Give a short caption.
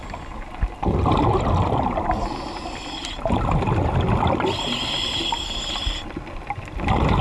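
A diver breathing underwater through a regulator fed by a surface air compressor hose.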